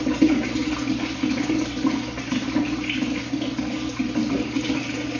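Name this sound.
running water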